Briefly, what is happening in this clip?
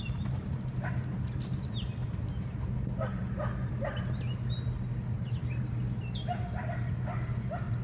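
A dog barking now and then and short, high bird chirps scattered throughout, over a steady low rumble.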